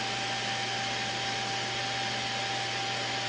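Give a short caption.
Shark Detect Pro auto-empty dock's suction motor running, pulling dirt out of the vacuum's bin: rushing air over a steady whine.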